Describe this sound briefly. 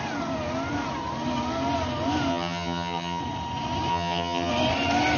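Radio-controlled model log truck's motor and gears whining as it crawls through mud.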